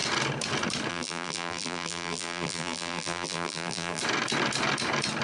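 A cleaning rod with an oil-soaked patch being worked through the barrel of a Smith & Wesson Model 10 .38 Special revolver: a steady run of short scraping strokes, about three a second, over a faint steady hum.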